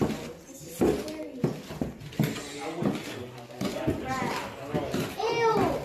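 Children's voices chattering, with boot footsteps knocking on bare wooden stairs, the loudest knock about half a second in.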